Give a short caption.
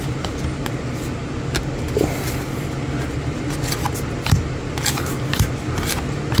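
Trading cards being flipped through by hand and dealt one by one onto a pile: a soft rustle of card stock.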